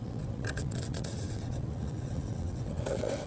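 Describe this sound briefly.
Felt-tip marker pen drawing on the hard plastic of a headlight housing in short scratchy strokes, tracing the line where the plastic is to be cut away.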